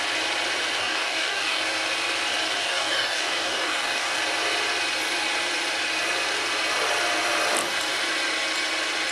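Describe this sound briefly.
Milling machine spindle running steadily, a continuous mechanical whir with many steady whining tones, while a number 2 centre drill is fed into a metal part to start a hole.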